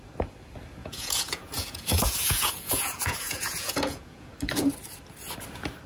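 A folded paper card and a ribbed paper liner being handled, rustling and crinkling for about three seconds, with a shorter rustle about four and a half seconds in and a light tap before it all starts.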